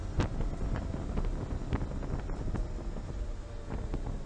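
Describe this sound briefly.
Cabin sound of a 2014 Ford Boss 302S's V8 and driveline at a steady highway cruise.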